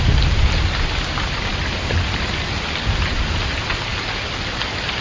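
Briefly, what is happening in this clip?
Steady rain falling, with occasional single drops ticking.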